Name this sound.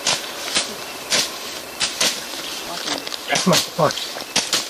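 footsteps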